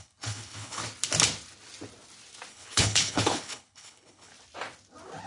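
Clear plastic sheeting rustling and crinkling as it is pulled and smoothed over a hard-shell ABS suitcase, in irregular bouts, with knocks from the case being handled; the loudest bout comes about two and a half seconds in.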